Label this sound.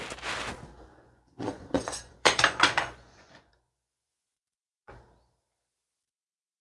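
welding torch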